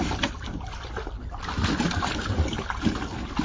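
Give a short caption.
A husky splashing and pawing in the muddy water of a small plastic kiddie pool, in stretches of sloshing and splashing with quieter pauses between.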